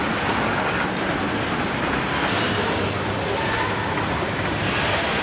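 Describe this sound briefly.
Freight train cars rolling past close by: a steady noise of steel wheels on the rails.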